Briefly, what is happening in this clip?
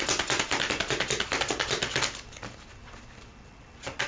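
Tarot cards being shuffled by hand.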